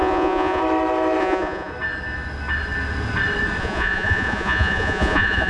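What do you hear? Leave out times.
Approaching double-deck commuter train sounding its air horn in six blasts: long, short, long, long, short, long. Crossing bells ring steadily underneath.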